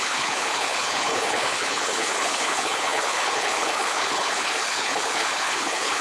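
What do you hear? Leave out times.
WAP-4 electric locomotive's horn sounding one long blast as it approaches.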